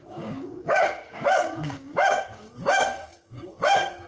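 Dog barking repeatedly: six sharp barks at a steady pace, a little under a second apart.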